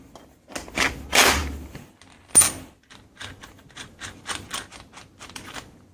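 Hardware being fitted to a homemade plywood belt-grinder wheel: a knock about a second in, a sharp metallic clink with a brief high ring about a second later, then a run of small light clicks as a nut is worked onto a bolt through the wheel's bearing.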